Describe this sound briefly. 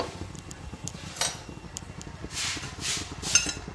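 A utensil clinking and scraping against a cooking pot as fiddlehead ferns are stirred: a few sharp knocks.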